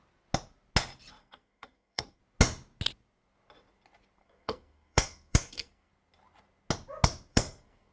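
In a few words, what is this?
hammer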